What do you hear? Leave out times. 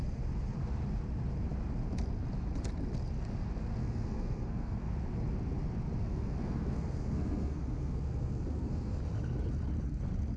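DN iceboat sailing fast over ice: a loud, steady low rumble from its steel runners running on the ice, mixed with wind buffeting the microphone.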